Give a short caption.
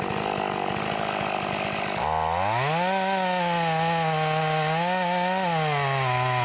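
Two-stroke chainsaw cutting into the trunk of a large standing tree during felling.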